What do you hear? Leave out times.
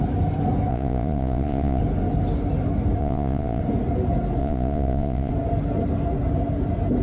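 Inside an SMRT C151B electric train car running on the line: a steady rumble of wheels and running gear with a motor whine that slowly falls in pitch as the train loses speed.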